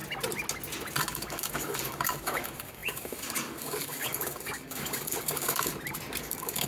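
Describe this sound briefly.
Quail pecking at grubs in a plastic feeder, an irregular run of quick taps, with soft squeaky chirps between them.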